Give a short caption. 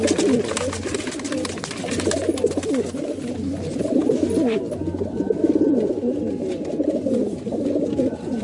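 Domestic pigeons cooing steadily and repeatedly, the courtship cooing of a pair being mated in a loft box. A few brief knocks come through over the cooing.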